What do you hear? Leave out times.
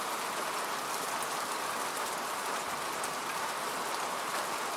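Steady rain falling, an even hiss.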